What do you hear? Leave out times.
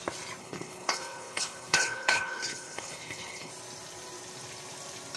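Metal utensil clinking and tapping against a frying pan: a string of sharp strikes.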